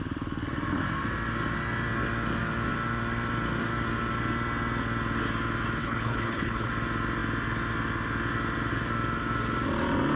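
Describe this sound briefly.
Dirt bike engines idling at an enduro start line, a steady, even running note.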